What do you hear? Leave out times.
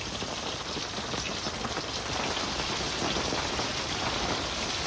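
Steady heavy rain falling on the fabric of an inflatable tent, heard from inside the tent.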